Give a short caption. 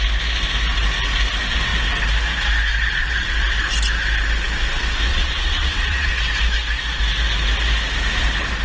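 Racing kart engine running at speed, heard from a camera mounted on the kart, with a steady low rumble underneath.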